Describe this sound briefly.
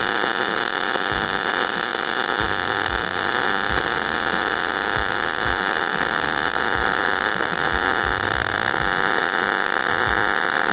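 MIG welding arc on steel square tube, running ER70S-6 wire of .035 in at about 300 in/min and 20 V on an Everlast Lightning MTS-275: a steady hiss and crackle.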